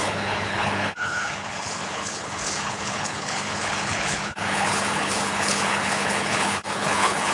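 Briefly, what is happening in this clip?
Steady mechanical hum and noise of foundry workshop machinery. It is heard in several abruptly cut segments.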